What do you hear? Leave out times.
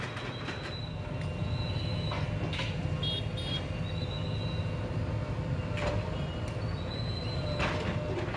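A backhoe loader's diesel engine running steadily, with short high squeals and occasional knocks from demolition work.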